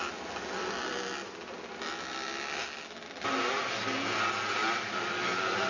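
Engines running, a steady mechanical noise that gets louder with a steady drone about three and a half seconds in.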